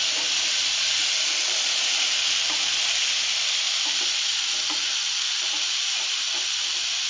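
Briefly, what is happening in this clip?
Diced paneer, capsicum and onion sizzling as they are stir-fried in butter in a nonstick pan, with a wooden spatula scraping and turning the pieces. The sizzle is a steady hiss throughout.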